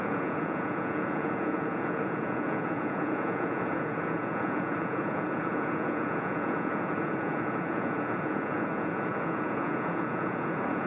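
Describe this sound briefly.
Steady cabin noise inside a Boeing 737 on descent: the hum of its CFM56 turbofan engines mixed with rushing airflow past the fuselage, with a few faint steady tones over it and no change in level.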